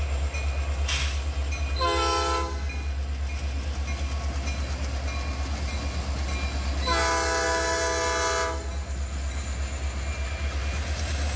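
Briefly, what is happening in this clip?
Diesel freight locomotive's air horn sounding three blasts, long, short, long, as the train nears a grade crossing.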